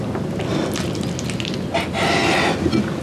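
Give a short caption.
Kitchen knife cutting through tender boiled beef on a wooden cutting board.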